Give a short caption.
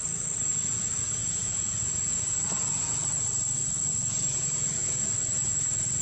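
Outdoor ambience: a steady high-pitched insect drone over a low, wavering rumble.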